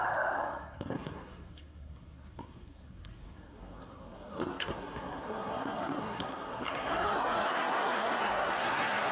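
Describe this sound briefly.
Tennis rally.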